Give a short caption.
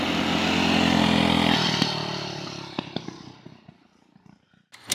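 A mini bike's small engine running at steady high revs as the bike rides by.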